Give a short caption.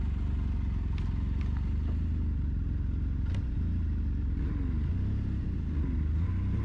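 Snowmobile engine heard from the rider's own sled, running steadily at low speed.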